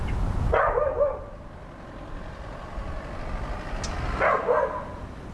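A dog barking: two short bursts of a couple of barks each, about three and a half seconds apart.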